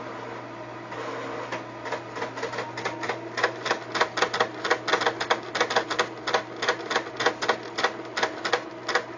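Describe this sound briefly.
Pen plotter drawing a grid: its motors whine steadily as the pen and paper move, with sharp clicks of the pen lifting and dropping.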